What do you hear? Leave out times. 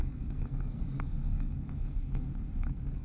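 Vehicle driving at cruising speed on a paved highway, heard from inside the cab: a steady low engine and road rumble with frequent small clicks and rattles.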